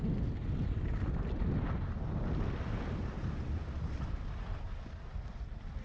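Loud wind buffeting the microphone, a dense rumbling roar that eases slightly near the end.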